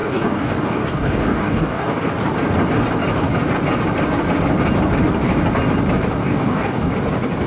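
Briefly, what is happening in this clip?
Steam crane working: a steady mix of mechanical clatter and steam hiss from its engine.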